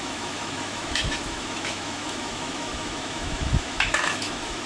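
A steel serving spoon clinking and scraping against stainless steel plates as egg curry is dished out: a couple of short clinks about a second in and a louder cluster about four seconds in, over a steady fan hum.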